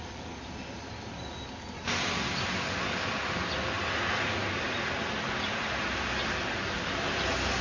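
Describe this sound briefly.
Road traffic: a motor vehicle's engine runs and passes.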